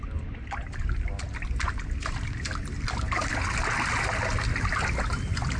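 Water trickling and splashing, with many short, irregular spatters.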